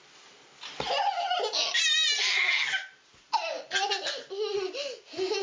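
Young children laughing: quiet for about a second, then a loud burst of laughter with a high, warbling squeal, followed by a run of short laughs near the end.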